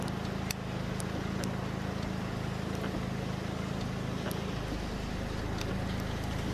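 Steady low hum of an idling engine under an even hiss of wind and rain, with scattered sharp ticks of raindrops.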